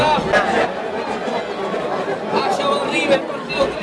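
Spectators' voices at a football ground: indistinct chatter and calls from the crowd, with no clear commentary.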